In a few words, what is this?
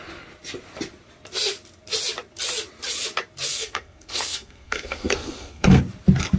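spray bottle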